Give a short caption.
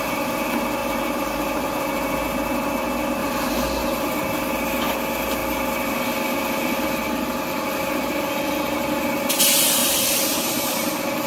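Semi-automatic Z-fold hand towel paper band saw cutting machine running with a steady hum of several tones.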